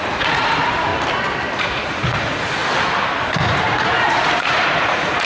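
Ice hockey play on a rink: a run of sharp clacks of sticks and puck, about seven in all, the loudest a little past four and a half seconds in, with a dull thud about three and a half seconds in, over steady rink noise and faint distant voices.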